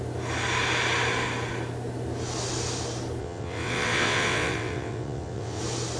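A woman breathing slowly and audibly, in and out, through about three full breaths: soft hissing in-breaths and out-breaths alternating every second or two, faint, over a steady low hum.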